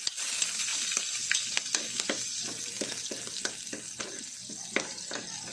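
Minced garlic sizzling in hot pork fat in a metal wok, with a steady hiss. A metal spatula stirring it scrapes and taps against the wok again and again.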